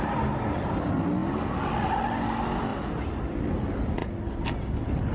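A car doing donuts: the engine revs high and wavers while the tyres squeal and spin on the asphalt. Two sharp cracks come about four seconds in.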